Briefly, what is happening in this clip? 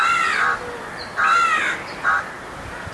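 Crow cawing.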